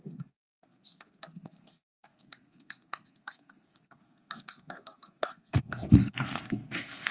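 Irregular light clicks and taps in quick runs, broken by short gaps of silence, with a louder rustling noise in the last two seconds.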